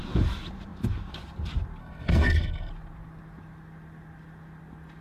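A few knocks, then a vehicle door slams shut a little over two seconds in. A quiet, steady low hum follows.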